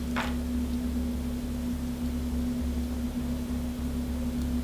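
A steady low hum with one constant tone, with a brief faint sound about half a second in.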